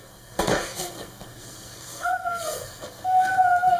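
A baby's hand slaps the leather furniture once, sharply, about half a second in. Then the baby vocalizes twice: a short call that drops in pitch, and a longer steady, held call near the end.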